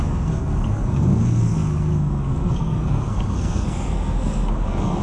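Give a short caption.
Straight-six car engine with a valved exhaust running and revving, its pitch rising and falling several times.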